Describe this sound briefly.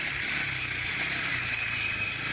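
Quad bike (ATV) engine running while being ridden, its pitch rising and falling several times as the throttle changes.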